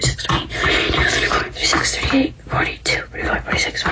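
A woman counting containers under her breath in a whisper, with light taps of her fingertips on small square flip-top plastic containers.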